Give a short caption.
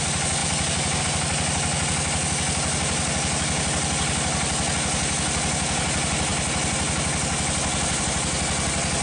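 Large log band saw running steadily as its vertical blade rips a teak log lengthwise into a slab.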